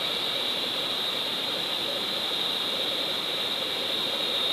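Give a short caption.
Underwater sound picked up by a GoPro in its housing: a steady hiss with a constant high-pitched whine.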